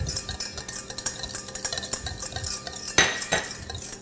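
Vinaigrette stirred briskly in a bowl to emulsify the olive oil into the vinegar: a utensil clicks and scrapes rapidly against the bowl, with one louder knock a little past halfway.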